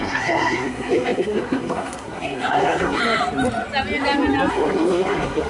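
Several people talking at once, indistinct conversational chatter in a large reverberant room.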